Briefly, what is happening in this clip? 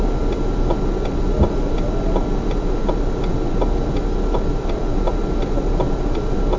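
A car's flasher relay ticking steadily inside the cabin.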